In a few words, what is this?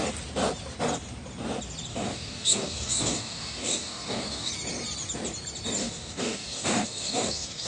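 wild boar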